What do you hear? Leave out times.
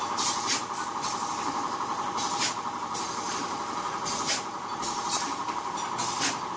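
Automatic pouch form-fill-seal packing machine running.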